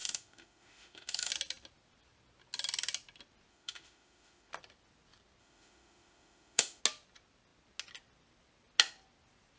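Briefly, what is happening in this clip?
Socket ratchet spinning valve-cover bolts down in three short bursts.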